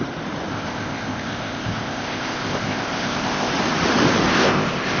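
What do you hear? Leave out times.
Sea surf washing and breaking over shallow rocky water, a steady rush with wind buffeting the microphone.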